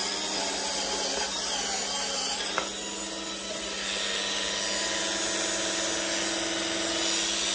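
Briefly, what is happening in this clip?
Cordless electric spin scrubber running on its lowest speed, a steady motor whir with its sponge pad rubbing over a soapy nonstick pan.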